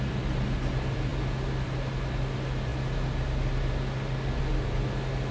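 Hot air rework station blowing: a steady hiss of air over a low hum.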